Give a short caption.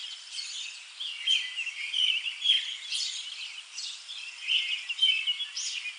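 Birds chirping and singing: a continuous run of short, high calls, many overlapping.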